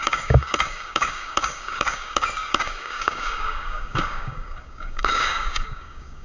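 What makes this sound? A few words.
pistol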